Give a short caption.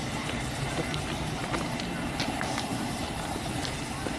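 Trackside background noise: a steady low rumble with scattered short clicks and faint, indistinct voices.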